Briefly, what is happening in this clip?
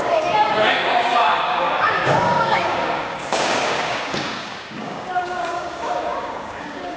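Indistinct voices echoing in a large indoor sports hall, broken by repeated sharp thuds of cricket balls being bowled, pitching and struck by the bat in the practice nets.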